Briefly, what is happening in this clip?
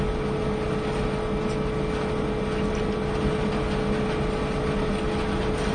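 Eating by hand: faint chewing and squishing of chicken curry pulled from the bone, with scattered small clicks, over a steady background hum.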